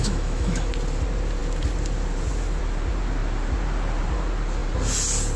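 A car close by, its engine and tyres making a steady noise, with a brief hiss about five seconds in.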